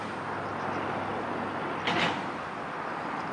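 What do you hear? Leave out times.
JR Freight container train's wagons running past close by, a loud, steady rumble of wheels on rail.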